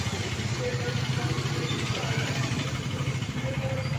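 Motorcycle engine running steadily at low revs in slow traffic, with people's voices around it.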